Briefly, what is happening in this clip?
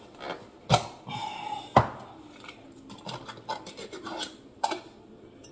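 Kitchen handling noises while breadcrumbs go on salmon in a baking dish: scattered light clicks, rustling and scraping.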